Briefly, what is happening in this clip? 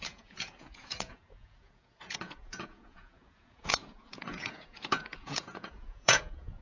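Ratchet tie-down strap being cranked a little at a time to draw hay elevator sections together, its ratchet clicking in irregular bursts.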